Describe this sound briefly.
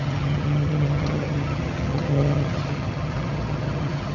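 Diesel engine of a street-works vehicle running.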